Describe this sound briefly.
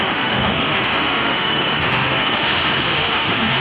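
An 8 ft plywood veneer peeling lathe and its line machinery running steadily: a continuous loud mechanical noise with a constant high whine.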